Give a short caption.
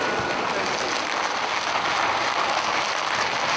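A bird calling outdoors.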